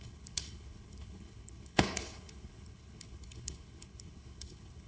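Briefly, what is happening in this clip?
Wood fire crackling over a low steady rumble, with scattered sharp pops.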